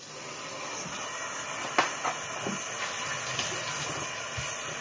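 Kitchen tap running in a steady hiss while the pork pata is rinsed clean, with a few light knocks of handling.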